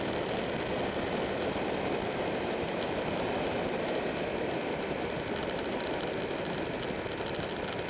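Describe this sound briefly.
A Buell 1125R's V-twin engine running at road speed, with its note shifting slightly in pitch through the curves. Heavy wind and road noise over the bike-mounted microphone sits over the engine throughout.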